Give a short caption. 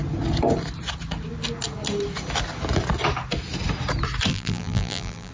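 Stiff, glossy Topps Chrome baseball cards being flipped through by hand, sliding and flicking against one another.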